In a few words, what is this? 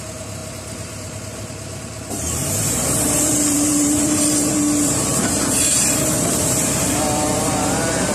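excavator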